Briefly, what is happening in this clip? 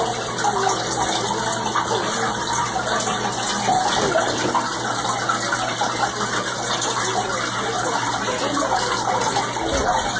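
Steady running, trickling water, as from the aquarium's filter.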